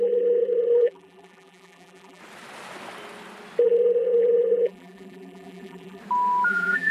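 Telephone line tones: two long, steady ringing tones about three seconds apart, then three short beeps each higher than the last. The rising three-beep pattern is the kind of signal that comes before a 'number cannot be reached' recording.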